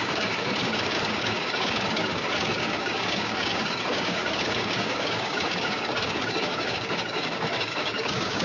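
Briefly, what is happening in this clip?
Modified pulling tractor's engine running at a rough idle with a fast, steady knocking rattle.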